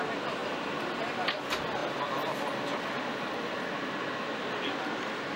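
Steady running noise heard inside an R160A subway car, with passengers chatting in the background. A couple of sharp clicks about one and a half seconds in.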